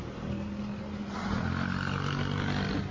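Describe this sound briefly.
Road traffic heard while riding a motor scooter: a steady engine and road hum.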